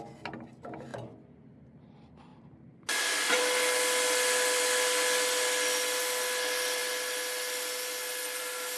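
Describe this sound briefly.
A few wooden knocks and clicks as pieces are handled.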